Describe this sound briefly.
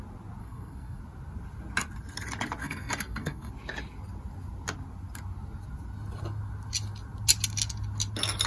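Hard plastic marble run pieces clicking and knocking as they are handled and snapped together.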